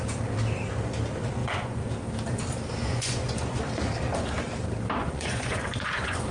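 A tablet being handled on a lectern: a handful of separate light taps and knocks, with a short cluster of them about five and a half seconds in, over a steady low hum.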